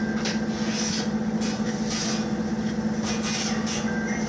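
Low steady hum of an indoor room, with a few faint, brief rustles and clicks scattered through it.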